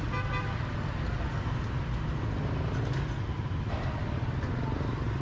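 Steady low rumble of motorbike engines and street traffic.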